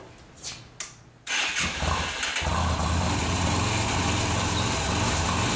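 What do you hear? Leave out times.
A few clicks.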